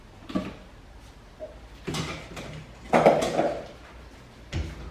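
Kitchen bowls and dishes clattering as they are taken from under the counter and set down: a few separate knocks, the loudest about three seconds in.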